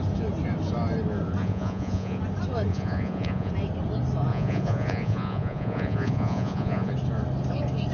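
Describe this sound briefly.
Car cabin at highway speed: steady low rumble of road and engine noise, with faint indistinct voices underneath.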